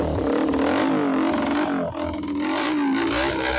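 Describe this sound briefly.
TVS Apache RTR 160 4V's single-cylinder engine running loud through an aftermarket chrome slip-on silencer fitted to a stainless steel bend pipe, with the stock exhaust removed. It idles.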